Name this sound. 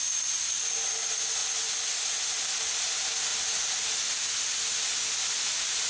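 spray gun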